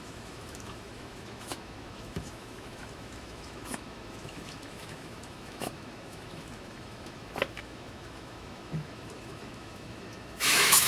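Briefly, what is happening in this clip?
Low background with a few faint clicks.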